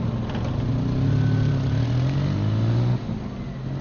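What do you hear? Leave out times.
A van pulls away.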